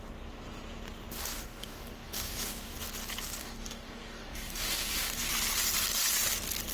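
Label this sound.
rustling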